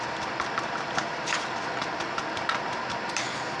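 Scattered light clicks and small taps from gloved hands handling a plastic cup of mixed resin, over a steady low room hum.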